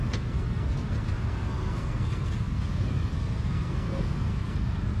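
Busy street ambience with a steady low rumble of motorbike and car traffic, and faint voices and a few light clinks over it.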